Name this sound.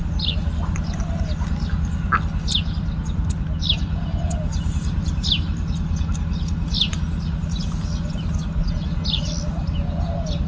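bird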